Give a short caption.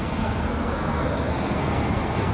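Steady street traffic noise: a continuous low hum of vehicles on the road.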